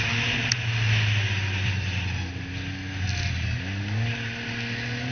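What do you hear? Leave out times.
Yamaha Viper XTX snowmobile's three-cylinder four-stroke engine running hard along a trail, under a steady rush of wind and track noise.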